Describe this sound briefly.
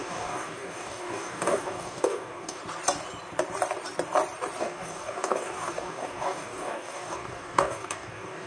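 A spatula stirring a pan of bubbling palm-jaggery syrup and sesame, scraping and knocking against the pan in irregular clusters over a steady hiss.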